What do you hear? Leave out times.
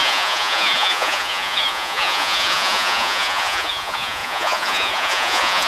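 Shallow seawater lapping and trickling at the beach's edge: a steady, splashy wash.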